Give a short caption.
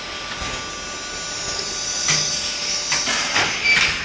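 High-frequency folding-box machine cycling: its sliding table runs along its rails with a series of knocks and clunks as it moves and stops.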